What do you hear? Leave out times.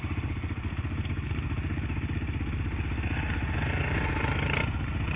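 Honda TRX450R quad's single-cylinder four-stroke engine running under way, its pitch rising and falling with the throttle. Now and then there are brief knocks and rattles from the machine over bumps.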